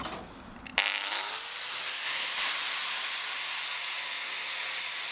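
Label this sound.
angle grinder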